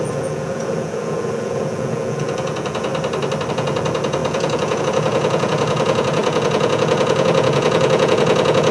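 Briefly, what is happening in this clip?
Small metal lathe running with a steady motor and gear hum while a vise jaw is turned in the chuck to cut grip grooves into its face.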